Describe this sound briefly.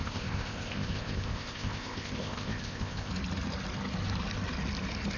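Spring water running and splashing in a steady rush.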